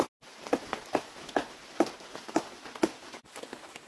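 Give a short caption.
A machete chopping into the soft, fibrous trunk of a wild banana plant.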